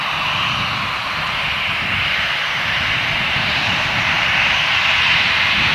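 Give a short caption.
Airbus A319 jet engines running steadily at low power as the airliner taxis back along the runway.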